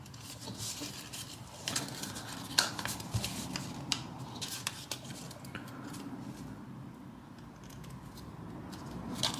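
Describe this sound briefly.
Square of origami paper being folded and creased by hand: crisp rustles and crackles of paper in irregular bursts, with quieter stretches between.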